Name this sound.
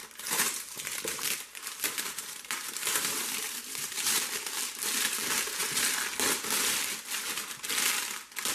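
plastic wrap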